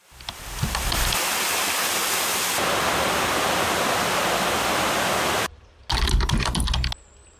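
Waterfall rushing steadily for about five seconds, then cutting off suddenly. About a second of rapid clicking like keyboard typing follows.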